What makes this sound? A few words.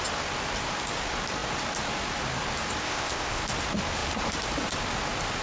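knitting needles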